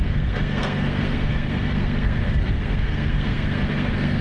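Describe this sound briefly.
Semi truck's diesel engine idling steadily.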